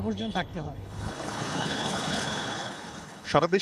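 Road traffic noise, a steady wash from motorcycles and cars in dense city traffic. It lasts about two seconds after a man's speech ends and before another voice begins.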